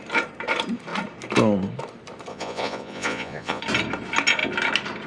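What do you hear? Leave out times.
Irregular metallic clicking and clinking of exhaust hardware as the flange bolts and adapter are fitted by hand to the exhaust joint.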